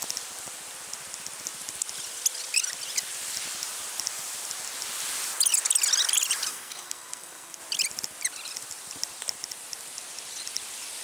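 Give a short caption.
Creekside ambience while walking a grassy stream bank.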